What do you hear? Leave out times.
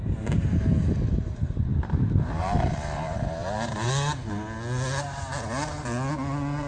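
Motocross dirt bike engines revving around a track, their pitch repeatedly climbing and dropping off.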